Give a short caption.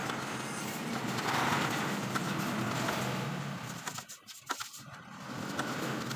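An engine running with a steady low hum.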